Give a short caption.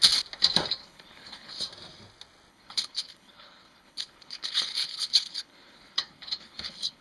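Aluminium foil crinkling and crackling under the hands as it is pressed over a baking pan, in irregular bursts of short crackles.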